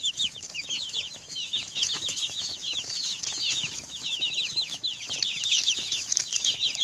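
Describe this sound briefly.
A flock of young broiler chicks peeping, with many rapid, high chirps overlapping and scattered light ticks among them.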